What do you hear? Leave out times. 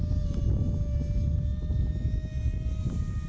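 Radio-controlled model airplane flying overhead, its motor and propeller giving a steady high drone that wavers slightly in pitch, with wind rumbling on the microphone.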